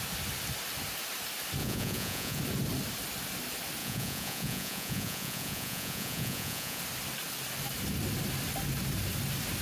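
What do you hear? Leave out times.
Heavy thunderstorm rain pouring steadily.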